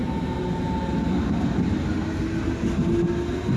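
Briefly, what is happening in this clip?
Berlin S-Bahn class 481 electric train pulling away.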